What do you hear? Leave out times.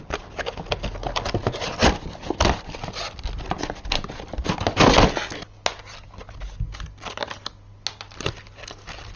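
Unboxing a small toy RC off-road car: clicks, knocks and crinkling of the cardboard box and plastic packaging.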